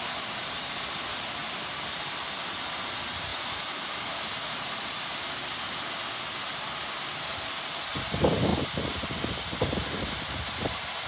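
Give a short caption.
Ryko SoftGloss Maxx 3 automatic car wash spraying water over a car in touch-free mode: a steady, even hiss.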